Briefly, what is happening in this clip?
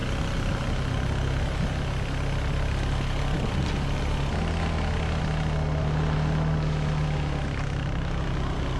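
ATV or UTV engine running steadily while riding, a low droning note over a broad rushing noise.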